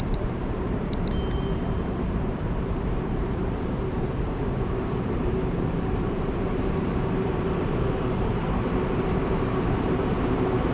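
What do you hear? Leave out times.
Rubber-tyred metro train arriving at an underground platform.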